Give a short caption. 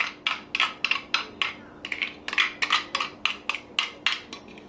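A utensil tapping and scraping against a small glass jar as gremolata is spooned out onto fish.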